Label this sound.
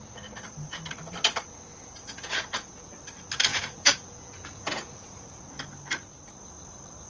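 drill press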